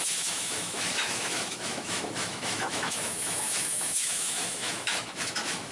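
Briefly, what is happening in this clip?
Cab noise of a 1909 coal-fired steam locomotive under way: a steady loud din of the running engine and wheels.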